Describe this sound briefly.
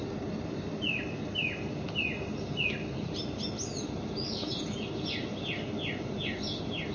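Wild birds chirping and calling, short sweeping notes coming in scattered bursts over a steady low background noise.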